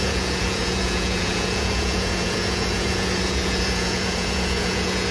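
Electric mixer running steadily on low speed, its beaters mixing cream cheese and sweetened condensed milk until smooth.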